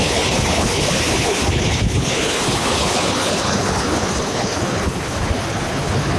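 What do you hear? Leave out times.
Steady, loud rushing noise with an uneven low rumble underneath, unbroken throughout.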